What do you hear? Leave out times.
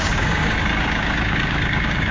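Kioti compact tractor's diesel engine idling steadily as it warms up to operating temperature, run to check a newly installed frost-plug block heater for coolant leaks.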